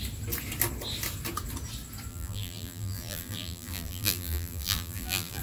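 Rabbits munching fresh leafy greens: faint, irregular crisp clicks and crunches of chewing and of leaves being pulled, over a low steady background noise.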